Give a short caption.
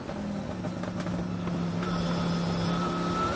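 Chrysler Viper GT3's V10 racing engine heard from on board, pulling hard through the gears: its note rises and drops back at each gearchange.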